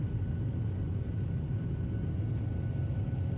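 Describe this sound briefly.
Steady loud roar of a jet airliner's engines at climb power, heard inside the passenger cabin, with a faint steady whine over it.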